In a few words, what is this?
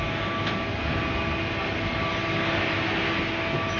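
machinery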